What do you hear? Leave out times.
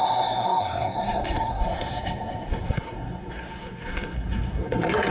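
Hotel room doorbell chime.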